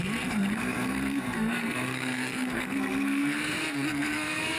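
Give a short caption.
Formula Student race car's engine heard from on board, its revs climbing under throttle and falling off again, over and over, as the car is driven through the corners of a cone course.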